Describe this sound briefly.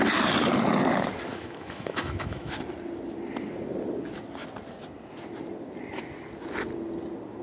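Snow shovel pushing through wet snow.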